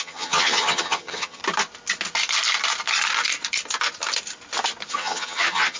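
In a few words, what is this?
hardware clatter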